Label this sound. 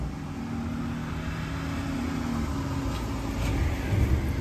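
motor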